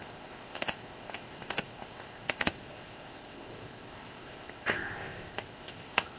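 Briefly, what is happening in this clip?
Scattered sharp clicks and taps, some in quick pairs or clusters, over a steady hum of room noise with a faint high whine.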